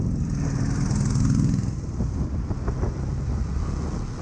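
Motorcycle engine running while the bike rides along, the engine note swelling briefly about a second in and then easing back to a steady run.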